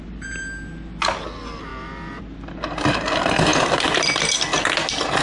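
LG French-door refrigerator's door ice dispenser set to cubed: a short beep from the touch pad, a brief motor hum from the dispenser, then ice cubes clattering into a glass for about three seconds.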